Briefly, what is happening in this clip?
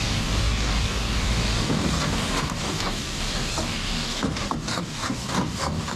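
Cubed meat sizzling in hot oil in a steel karahi, stirred with a metal ladle that scrapes and clinks against the pan.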